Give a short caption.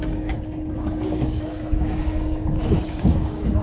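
Small motorboat at sea in a heavy swell: a low rumble of wind and water with a steady hum running under it.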